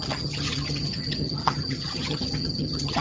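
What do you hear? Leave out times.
A steady chorus of insects calling, heard as a continuous high buzz over a low background rumble, with a few faint clicks.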